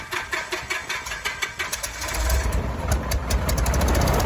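Cessna 172's piston engine starting: a quick run of firing strokes that speeds up, then about two seconds in the engine catches and settles into a steady run, its propeller turning.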